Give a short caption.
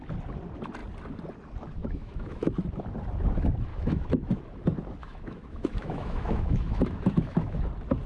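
Kayak paddle strokes splashing and dripping in lagoon water, with wind rumbling on the microphone.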